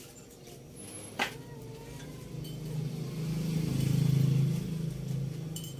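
A pot of pork broth boiling under a glass lid. There is a sharp clink about a second in, then a low bubbling rumble that swells in the middle and fades again.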